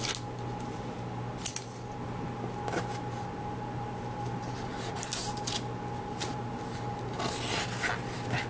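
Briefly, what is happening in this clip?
Paper sheets rustling and crinkling in short bursts as they are handled and the pages turned.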